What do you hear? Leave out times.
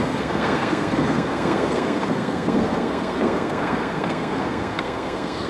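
A congregation getting down to kneel: a steady rumble of shuffling and rustling.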